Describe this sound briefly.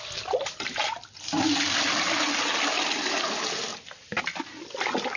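A dipper knocks into a plastic bucket and scoops up liquid fertilizer.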